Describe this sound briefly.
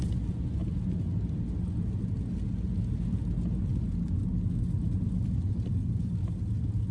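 Steady low rumble of a car driving on a wet road, the engine and tyre noise heard from inside the cabin.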